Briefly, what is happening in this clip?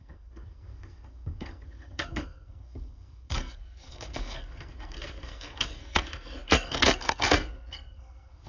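Rustling of a canvas sheet being handled close to the microphone.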